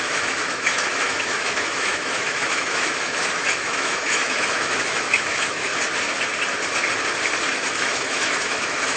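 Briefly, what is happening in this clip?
Steady rain falling: a dense, even hiss with many small drop ticks, unchanging throughout.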